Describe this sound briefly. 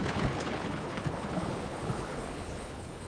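Steady rain.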